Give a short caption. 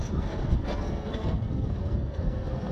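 Crawler bulldozer's diesel engine running as the machine tips over and slides down a rocky slope, with its steel tracks and body clanking and loose rocks rattling and crashing around it.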